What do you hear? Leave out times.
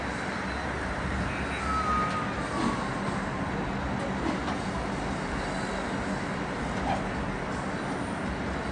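Turbocharged two-stroke Detroit Diesel 8V71T V8 idling steadily under background voices.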